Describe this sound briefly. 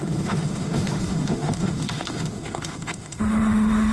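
Hard plastic wheels of a toy wagon rolling over a concrete sidewalk, a steady rattle with scattered clicks.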